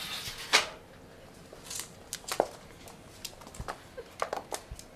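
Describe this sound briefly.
Kitten playing with a small toy ball on a wooden floor.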